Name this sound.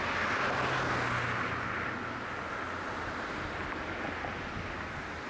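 steam whistle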